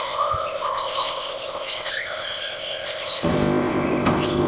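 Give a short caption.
Rainforest ambience: many birds chirping and whistling, some calls sliding up and down in pitch, over a steady buzzing drone of insects.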